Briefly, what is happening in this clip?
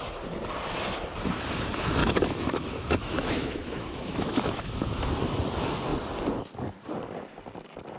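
Skis hissing and scraping over thin, wind-scoured snow on a steep downhill run, surging with each turn, with wind rushing over the microphone.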